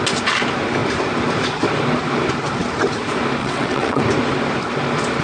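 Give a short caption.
Scattered metal clicks and knocks as the loosened upper oil pan of a BMW M42 four-cylinder is shifted and tilted free from under the raised engine, over a steady low hum.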